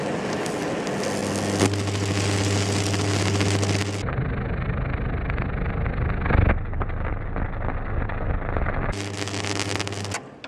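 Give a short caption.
High-voltage current from a microwave-oven transformer (about 2000 volts) tracking through a tree branch as it chars: a steady electrical buzz with crackling and sizzling from the burning wood.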